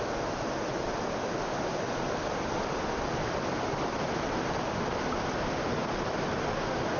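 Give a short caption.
Steady rush of river water flowing over a rocky run.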